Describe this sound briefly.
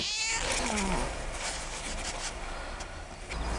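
A domestic cat meowing.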